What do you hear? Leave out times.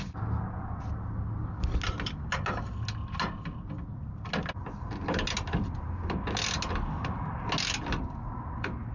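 Ratchet wrench with a 12 mm socket clicking in irregular short strokes, with scraping against the plastic EVAP canister, as the bolt holding the canister is tightened.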